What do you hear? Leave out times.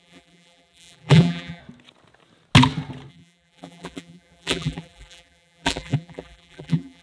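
Axe splitting firewood on a chopping block.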